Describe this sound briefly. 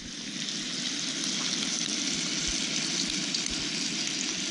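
Bacon sizzling steadily on the griddle of a Coleman propane camp stove.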